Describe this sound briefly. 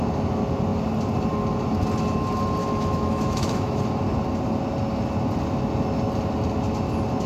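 Iveco Cursor 8 six-cylinder diesel engine of an Irisbus Citelis 18 articulated bus running with a steady, even drone at constant revs, with no revving or gear change.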